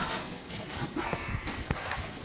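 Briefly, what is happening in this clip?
People settling into their seats in a meeting room: chairs shifting and a few footsteps, heard as scattered knocks and thumps with some rustling.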